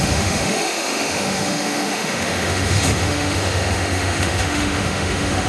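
A machine engine running steadily at constant speed, a continuous hum with a few faint ticks.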